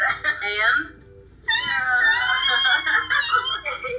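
Young women's voices from a video played back on a screen's speaker: a short burst of talk, a brief pause, then a long stretch of high, excited squealing as they hug.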